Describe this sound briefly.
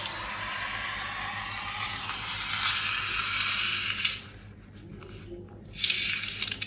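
A sharp snip.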